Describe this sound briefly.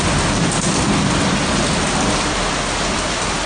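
Steady heavy rain from a thunderstorm.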